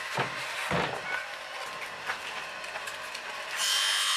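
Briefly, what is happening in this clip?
Sanding on Oregon pine boards.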